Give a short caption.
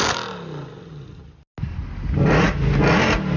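Mercedes W204 C63 AMG's naturally aspirated 6.2-litre M156 V8 free-revving through MBH long-tube headers, straight pipes in place of the secondary catalytic converters and stock resonators. It gives a series of quick throttle blips that fall back each time.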